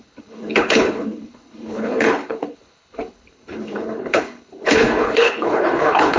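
Wooden flippers of a homemade, purely mechanical pinball machine clacking as they are flicked, knocking a metal ball that rolls and rattles across the plywood playfield. A series of sharp wooden knocks, coming faster in the second half.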